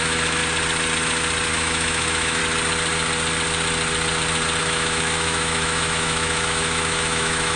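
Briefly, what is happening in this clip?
Honda Civic's four-cylinder engine idling steadily at operating temperature.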